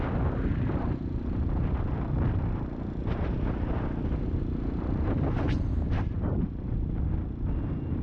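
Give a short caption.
Wind buffeting a helmet-mounted camera while riding a Tao TBR7 250cc dual-sport motorcycle, with the bike's engine running underneath.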